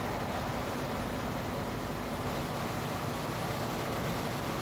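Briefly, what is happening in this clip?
Steady drone of a semi truck's diesel engine and road noise heard inside the cab at highway speed.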